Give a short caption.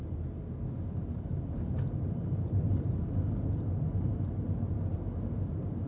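Nissan Magnite Turbo CVT heard from inside its cabin while driving: a steady low rumble of engine and road noise that swells and eases slightly with speed, with a few faint knocks.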